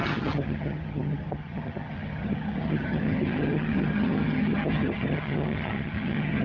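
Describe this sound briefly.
A P-51 Mustang's V-12 piston engine drones loud overhead, its pitch falling as it goes past. After a sudden cut, a quieter, steady aircraft engine drone goes on, with wind buffeting the microphone.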